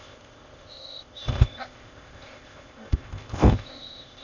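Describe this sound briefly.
Insects buzzing over a carcass, with a high two-note whistle.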